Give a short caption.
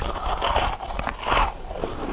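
Shaved ice topped with passion fruit pulp being bitten and chewed: continuous crunching, thick with sharp crackles.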